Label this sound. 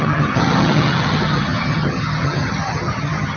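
road traffic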